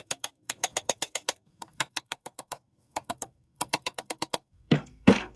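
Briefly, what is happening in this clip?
A white plastic-headed mallet taps a silver ring band in runs of quick light strikes.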